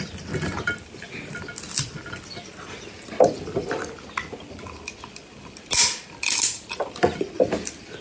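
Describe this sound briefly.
Snow crab leg shells being cracked and picked apart.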